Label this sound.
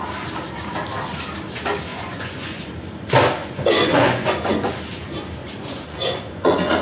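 dishes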